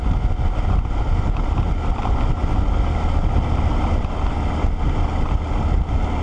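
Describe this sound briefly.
Motorcycle riding at steady road speed: wind rushing over the microphone mixed with engine and road noise, a steady low rumble without breaks.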